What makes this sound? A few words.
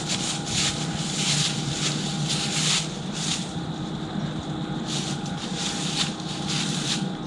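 deer footsteps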